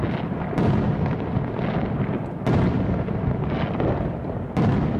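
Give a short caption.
Aerial fireworks display.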